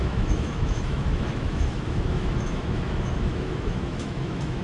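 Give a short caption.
Cabin noise inside a New Flyer XDE60 diesel-electric hybrid articulated bus under way.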